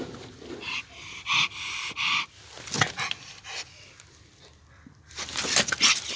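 A dog panting and whining in short breathy bursts while a gloved hand grips it by the back: a run of three bursts about half a second in, and a louder cluster near the end.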